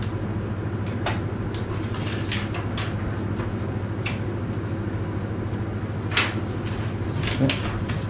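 Paper sheets rustling and crinkling as they are unpinned and taken down from a notice board: a scatter of short crackles and light taps, the loudest about six seconds in and a few more near the end, over a steady low hum.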